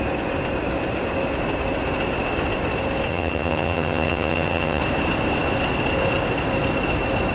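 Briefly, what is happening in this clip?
Diesel locomotive-hauled train running, growing slowly louder, with a high steady whine over the rumble.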